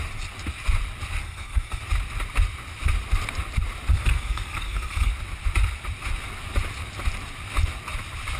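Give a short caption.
Windsurf board planing fast over choppy sea: steady water hiss and spray with irregular splashes, under a low rumble of wind buffeting the microphone in gusts.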